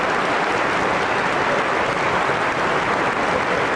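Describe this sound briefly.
Large audience applauding.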